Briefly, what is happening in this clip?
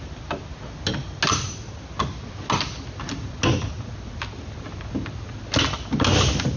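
Scattered metal clicks and knocks of SKS rifle parts being fitted by hand as the trigger group is worked into the wooden stock.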